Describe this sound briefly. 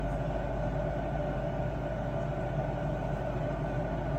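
Steady low background hum of room tone with a few faint steady tones and no distinct events.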